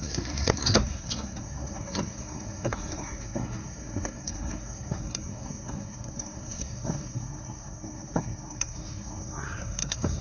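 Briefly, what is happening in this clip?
A steady high insect trill runs on.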